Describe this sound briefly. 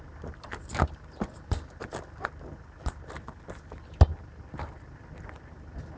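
A run of irregular sharp clicks and knocks.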